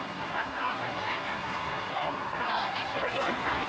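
Several distant voices shouting and calling out across an open field, overlapping in short bursts, over a steady background hiss.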